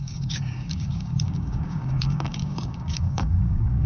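Light metallic clicks and clinks of steel coil springs and RC shock parts being handled and worked off the shock bodies, about half a dozen scattered ticks over a steady low hum.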